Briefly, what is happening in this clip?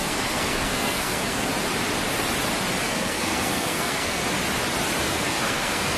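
A fast-flowing river rushing steadily, heard as an even, unbroken hiss.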